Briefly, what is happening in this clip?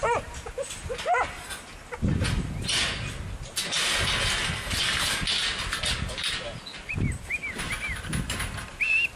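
A 10-month-old black-and-tan kelpie barking in short bursts while working sheep in steel pipe yards. Irregular knocks and noisy rustles run throughout.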